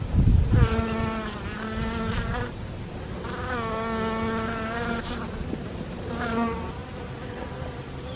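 Honeybees buzzing as they fly close past the microphone, in three passes: two of about two seconds each, a short third one near the end. The pitch wavers slightly. A brief low rumble comes just before the first buzz.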